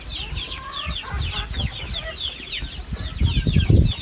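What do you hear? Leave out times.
Chickens clucking over a dense, continuous chorus of high chirps.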